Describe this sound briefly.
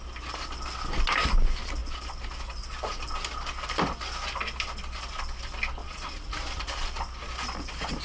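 Tabby cat clambering on a wooden shelf: scuffing and small knocks of paws and claws on the wood.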